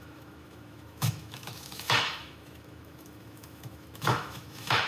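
Kitchen knife chopping a Vidalia onion into chunks on a cutting board: four sharp chops, one about a second in, one just after two seconds, and two close together near the end.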